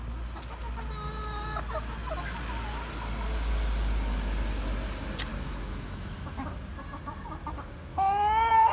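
Chickens clucking around a hand offering bread, with one louder, pitched call from a bird about eight seconds in that lasts just under a second.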